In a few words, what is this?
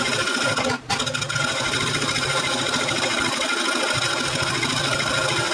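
sewing machine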